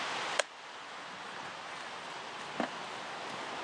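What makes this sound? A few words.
wind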